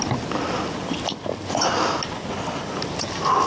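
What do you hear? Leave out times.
Scattered sharp clicks and knocks with soft wet squelching, from a landing net full of weed and an inflatable boat being handled in shallow water.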